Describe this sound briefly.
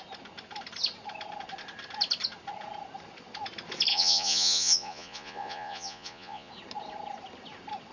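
Village weavers chattering at their nests.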